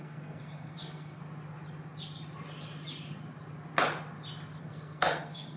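Two sharp hand claps, about a second and a quarter apart, with a short echo after each: the kashiwade claps of Shinto worship, offered before a shrine altar.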